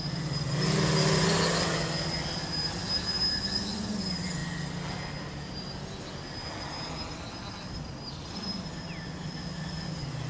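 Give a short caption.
Tricopter's brushless motors (2216-11, 900 kV) with 8x4.5 carbon-fibre propellers buzzing in flight. The pitch rises and falls with the throttle.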